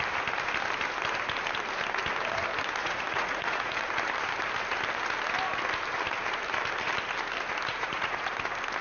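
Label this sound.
applause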